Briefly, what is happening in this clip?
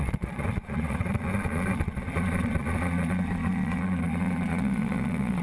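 Sportbike engine running hard at racing speed, heard from a camera on the bike's tail, its note rising and falling with throttle and gear changes over steady wind rush.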